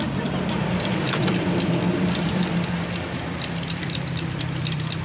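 A steady low engine hum, typical of traffic on a nearby road, under a haze of noise, with scattered light clicks and taps as plastic cups and bottle caps are handled and coloured water is poured between them.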